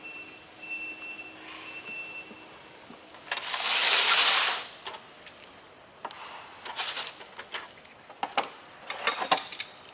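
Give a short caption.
Cans, bottles and tools being handled on a table: scattered clicks, knocks and rattles of containers being set down, opened and moved.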